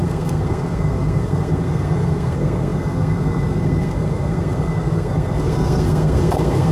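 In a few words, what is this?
machine hum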